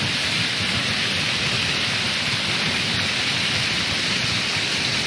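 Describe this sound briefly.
Small mountain waterfall rushing and splashing onto rocks.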